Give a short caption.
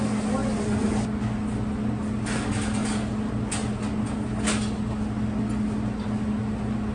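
Steady low machine hum with about half a dozen scattered knocks and clacks of equipment being handled.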